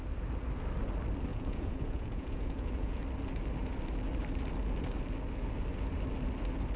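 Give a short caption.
Steady wind rushing over the microphone of a camera on a moving bicycle, a constant low rumble with no break.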